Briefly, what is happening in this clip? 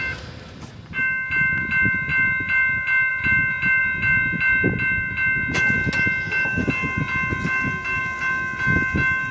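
Railroad crossing bell ringing rapidly, with the clicks of a passing Amtrak train's wheels on the rails.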